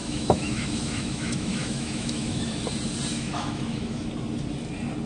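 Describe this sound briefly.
Eating by hand: fingers mixing watery fermented rice and mouths chewing, over a steady low background hum.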